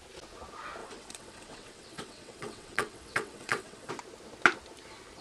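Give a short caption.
A series of irregular sharp clicks and taps, about a dozen.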